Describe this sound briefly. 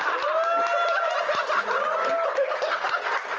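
Studio audience and people on set laughing loudly together, with a few voices crying out over the laughter and scattered claps.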